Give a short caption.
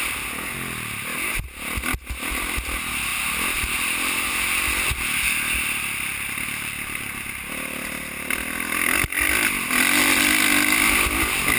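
Dirt bike engine under hard riding, its pitch climbing and falling again and again as the throttle is worked, with wind rumbling on the helmet-mounted microphone.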